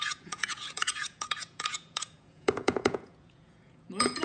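A metal measuring cup being scraped and knocked to empty thick mayonnaise into the salad bowl: a quick run of metallic scrapes and clinks, then a few harder knocks about three seconds in.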